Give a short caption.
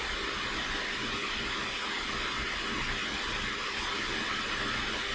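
Steady background hiss with a faint low hum: the recording microphone's room tone, with no distinct event.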